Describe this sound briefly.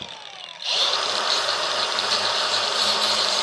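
Packing tape being ripped off the top of a cardboard box in two long pulls, each a screech falling in pitch.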